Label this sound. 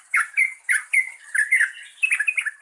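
bulbul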